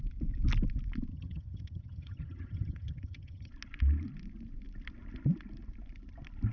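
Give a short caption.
Water heard underwater through a submerged action camera.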